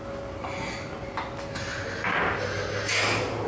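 Balloon-powered toy car released: air rushing out of the balloon's nozzle drives it along the table, heard as two short noisy bursts a little after two and three seconds in.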